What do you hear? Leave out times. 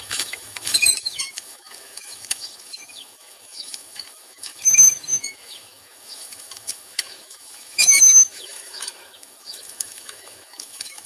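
Metal star-shaped tines of a long-handled WOLF-Garten star cultivator worked back and forth through garden soil, giving scattered scrapes and sharp metallic clinks.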